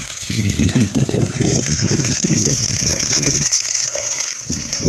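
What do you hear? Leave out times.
Water spraying from a garden hose onto a vegetable bed.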